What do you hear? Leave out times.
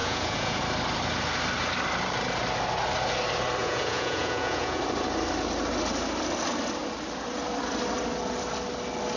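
Airbus EC135 helicopter lifting off and climbing away, its rotor and turbine running loudly.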